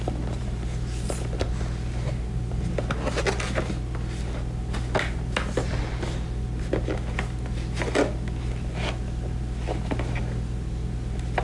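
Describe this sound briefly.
A cardboard washi tape gift box being handled and opened on a wicker surface.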